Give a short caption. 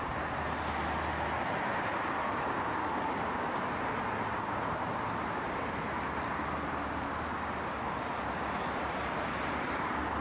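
Steady hum of distant road traffic, an even rushing noise without distinct events.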